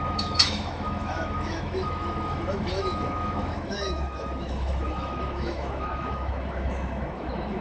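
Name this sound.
warning beeper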